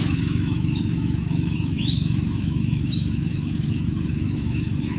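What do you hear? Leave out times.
An insect trilling steadily at a high pitch over a low steady rumble, with a few faint clicks.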